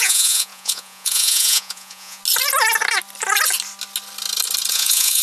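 Kitchen knife sawing through pork ribs between the bones, the blade rubbing and squeaking against a glass cutting board in several strokes with short pauses.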